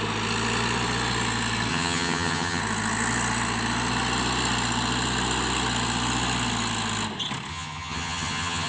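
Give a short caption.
JCB backhoe loader's diesel engine running at steady revs while the front bucket works soil, with a few brief dips in the engine note.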